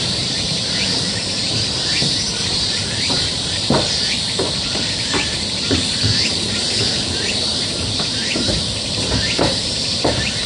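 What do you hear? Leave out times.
Steady high-pitched drone of a summer cicada chorus in the surrounding forest, with a few short knocks scattered through.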